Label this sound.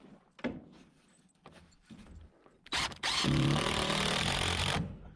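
cordless drill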